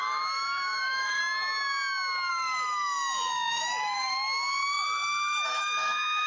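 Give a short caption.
Several fire truck sirens wailing at once, their pitches rising and falling and overlapping. Three short, loud horn blasts cut in along the way.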